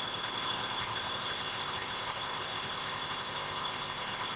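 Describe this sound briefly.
Metal lathe running steadily while a turning tool cuts along 1018 steel stock, a steady high whine over the machine noise.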